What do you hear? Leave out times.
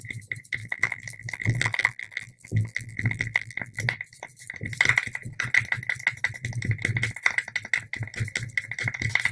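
Mixing resin in small clear plastic cups.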